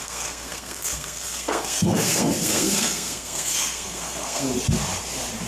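Thin plastic grocery bags rustling and crinkling as they are handled, with a louder bump about one and a half seconds in and a couple of short knocks near the end.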